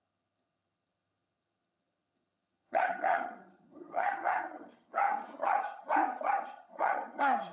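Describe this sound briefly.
Dachshund barking in short bursts of rapid, sharp barks.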